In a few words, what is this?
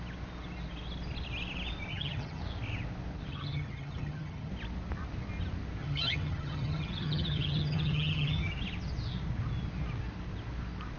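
bird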